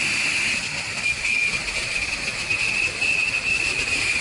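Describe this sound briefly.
Steady high jet-turbine whine over a constant rushing hiss.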